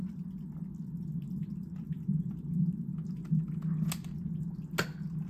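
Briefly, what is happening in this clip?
X-Shot Blastercorn spring-powered foam-dart blaster being primed and fired over and over.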